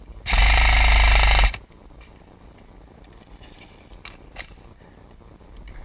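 KWA M4 airsoft rifle firing one full-auto burst of about a second, a rapid mechanical rattle. Two short sharp clicks follow a few seconds later.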